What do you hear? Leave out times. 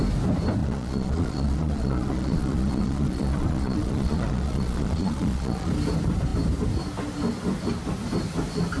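Heritage passenger train running along the line behind a small saddle-tank steam locomotive: carriage wheels rumbling and clicking over the rail joints, with steam hissing from the engine.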